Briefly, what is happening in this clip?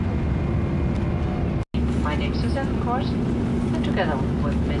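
Airliner cabin noise.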